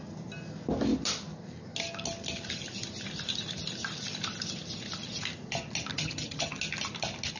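A metal fork beating eggs in a glass bowl, clinking quickly and repeatedly against the glass, with one sharper knock about half a second in. The clinking stops shortly before the end.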